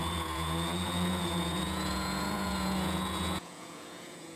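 Small electric quadcopter's motors and propellers running loudly close up, several pitched tones wavering a little, over a hiss of water spray as it skims the pond surface. About three and a half seconds in the sound drops suddenly to a quieter, more distant motor hum.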